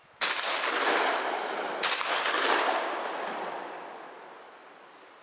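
Two gunshots about a second and a half apart, each followed by a long rolling echo that fades away.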